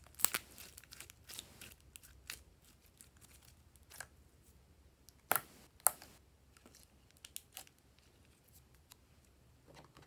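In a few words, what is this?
slime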